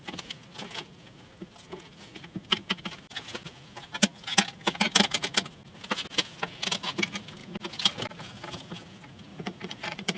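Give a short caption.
Small plastic quick-release bar clamps being handled, positioned and tightened on a guitar headstock to hold glued binding. Irregular clicks, rattles and knocks come in scattered clusters with pauses between.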